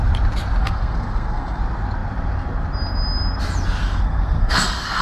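Freightliner semi-truck's diesel engine running at low speed as it pulls a container trailer, a steady low rumble, with a short loud hiss of released air brakes near the end.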